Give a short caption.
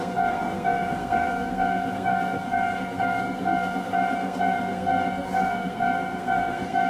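Japanese level-crossing warning bell ringing its steady repeating "kan kan" ding.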